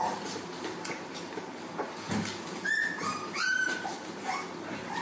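Newborn puppies squeaking and whimpering while they nurse: two short high squeals close together about two and a half seconds in, with fainter squeaks before and after.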